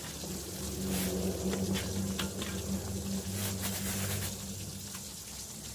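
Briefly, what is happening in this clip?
Thin clear plastic bag crinkling and rustling as raw fish pieces are put into it.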